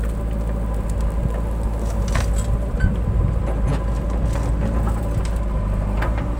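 JCB 3DX backhoe loader's diesel engine running steadily under load while the backhoe swings a bucket of soil over to a tractor trolley and dumps it. A few short clanks and knocks are scattered through the drone.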